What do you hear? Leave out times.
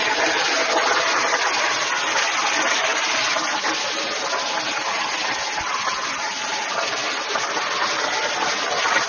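CNC plasma cutter cutting 14 gauge steel sheet: the torch's loud, even hiss starts and stops several times.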